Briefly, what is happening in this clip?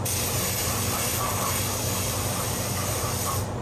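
Paint spray gun hissing as it sprays paint, in long stretches broken by short pauses as the trigger is let go.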